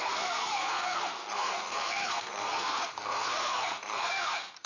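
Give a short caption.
Electric drill turning a cast-iron hand meat grinder as it grinds garlic scapes. The motor whine keeps rising and falling in pitch as the speed changes under the load.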